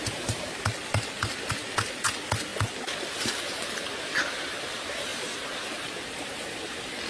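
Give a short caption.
Machete chopping into the ground at the base of a plant.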